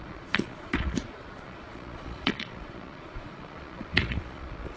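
Toy letter blocks clacking against each other and being set down: a handful of short sharp knocks in three small groups, with short pauses between them.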